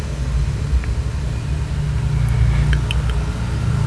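Electric hair clipper with a guard running with a steady low buzz as it cuts short hair, with a few faint clicks about three seconds in.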